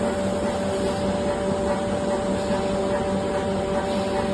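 Non-stop toilet tissue and kitchen towel rewinding machine running: a steady mechanical hum with several steady tones over a constant whir.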